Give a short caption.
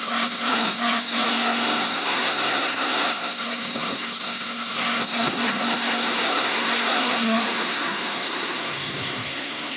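Tool post grinder spinning its small grinding wheel with a steady whine.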